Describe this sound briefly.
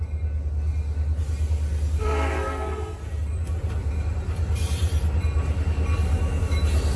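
Freight train's lead diesel locomotive sounding its air horn in three blasts.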